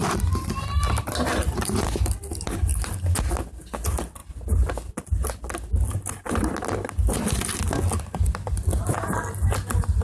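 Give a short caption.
Stiff clear plastic clamshell packaging being bent and prised open by hand, crinkling and crackling with many irregular sharp clicks; the packaging is very hard to open.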